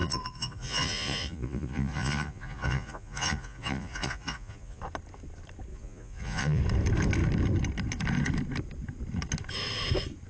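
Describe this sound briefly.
A diver's breathing heard underwater.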